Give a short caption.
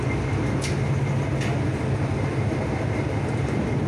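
LVS-86K articulated tram running along the track, heard from inside the passenger cabin: a steady rumble of wheels and motors with a faint high whine, and a few sharp clicks.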